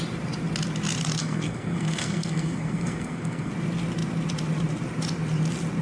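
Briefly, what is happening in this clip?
A snap-off utility-knife blade shaving thin curls off a bar of soap: many short, crisp scraping crackles, over a steady low hum.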